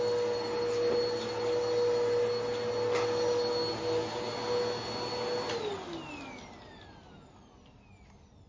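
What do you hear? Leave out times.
Upright bagless vacuum cleaner running on carpet.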